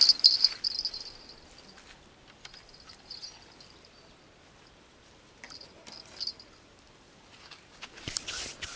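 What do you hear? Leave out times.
A bottom-fishing rod being cast.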